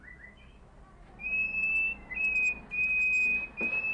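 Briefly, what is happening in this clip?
White-rumped shama (murai batu) singing: a few quick whistled notes.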